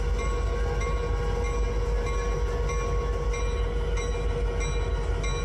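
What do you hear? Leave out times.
CN diesel-electric freight locomotive running close by: a loud, low engine rumble with a steady hum.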